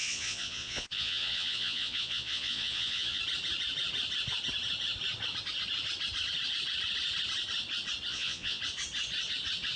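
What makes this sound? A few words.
insects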